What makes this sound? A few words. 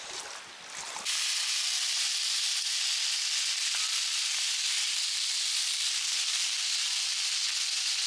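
noise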